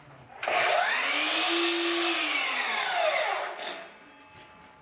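DeWalt sliding compound mitre saw spinning up about half a second in, cutting through a bundle of taped-together fillet strips, then winding down with falling pitch after about three seconds. The saw starts up again right at the end.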